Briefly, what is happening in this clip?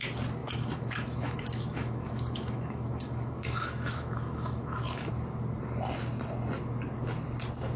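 Close-miked chewing of crunchy fried food: many short crisp crunches and wet mouth clicks, irregular and close together, over a steady low hum.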